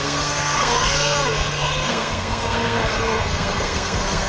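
Pro Boat 17-inch Lucas Oil RC boat's electric motor whining at speed, its pitch dipping and rising again a couple of times with the throttle as the boat carves circles, over a hiss of water spray.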